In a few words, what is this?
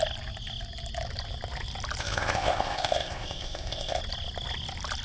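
water trickle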